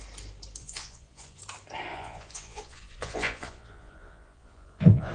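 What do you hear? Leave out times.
Pill packaging being handled to take a dose of medication: a run of small clicks and crinkles.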